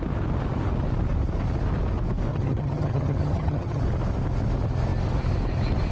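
Motorcycle riding along at a steady speed: a steady low engine rumble with wind and road noise.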